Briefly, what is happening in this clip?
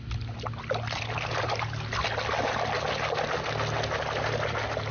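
A hand swishing and scrubbing muddy plastic toys in a bucket of water.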